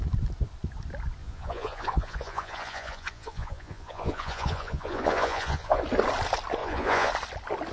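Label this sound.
flowing water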